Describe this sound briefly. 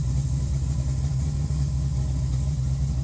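A 410 cubic inch small-block Mopar V8 (a bored-over 360 LA with a hydraulic roller cam) running steadily on an engine test stand.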